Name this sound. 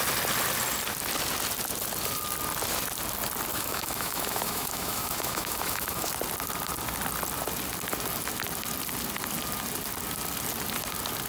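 rain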